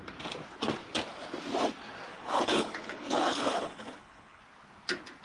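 Hand tools and parts being worked on a truck's front locking hub: two sharp clicks about half a second in, then two longer scraping rubs, and one more click near the end.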